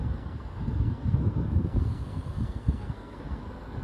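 Low, uneven rumble of wind and handling noise on a handheld camera's microphone as it is carried through the rooms.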